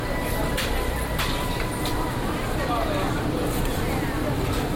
成功市場, Da’an Dist., Taipei City - Walking in the market
Walking in the market